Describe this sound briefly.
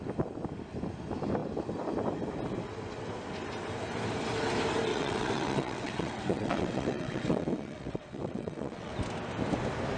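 Milan class 1500 Peter Witt tram running on street track.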